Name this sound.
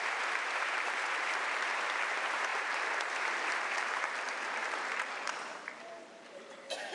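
applause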